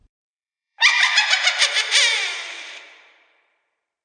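A sudden burst of high-pitched laughter, a quick run of about eight laugh pulses starting about a second in, sliding down in pitch as it fades away over the next two seconds.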